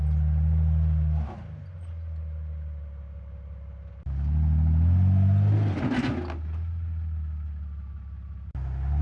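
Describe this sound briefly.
Off-road 4x4 engine running low and revving up and down in steps as it crawls a rocky trail.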